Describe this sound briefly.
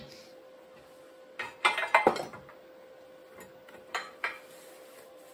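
Metal parts clinking and knocking as a car steering rack and its tie rods are handled on a steel frame.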